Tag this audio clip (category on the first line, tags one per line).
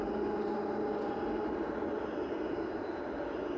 Sound effects > Vehicles
tramway
transportation
vehicle